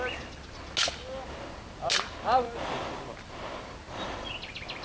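Two sharp airsoft gun shots about a second apart. Birds chirp faintly around them.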